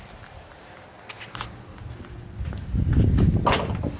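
Footsteps and light clicks as someone moves up to the open door of a military truck's shelter box; the handling noise grows louder in the last second or so, with a sharp knock near the end.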